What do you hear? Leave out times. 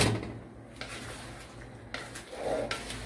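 Wooden spatula stirring shrimp in a black wok.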